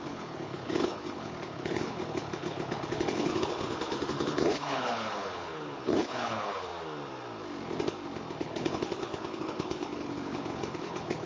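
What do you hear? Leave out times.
Two-stroke dirt bike engine, a 2002 Yamaha YZ125, running through a Pro Circuit Shorty silencer with fresh packing, idling and revved with throttle blips.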